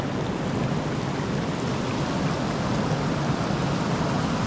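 Steady rushing and splashing of river water as a hooked chub thrashes at the surface beside the bank rocks while it is brought to the net.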